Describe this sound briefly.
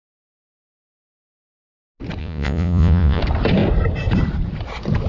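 Wind rumbling on a helmet-camera microphone and water splashing against a stopped jet ski, with irregular knocks.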